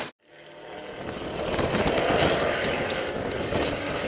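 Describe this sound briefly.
Radical SR3 race car at speed.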